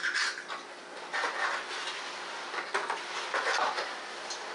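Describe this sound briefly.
Small kitchen handling sounds as an egg is opened over a stainless steel mixing bowl and the shell is put aside: a few scattered short clicks and rustles.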